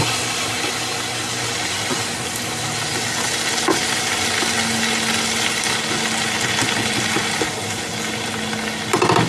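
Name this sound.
food frying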